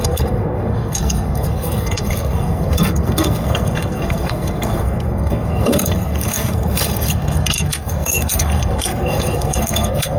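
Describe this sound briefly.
Scattered metallic clicks and knocks of hand tools working on a car's front wheel hub, over a low rumble.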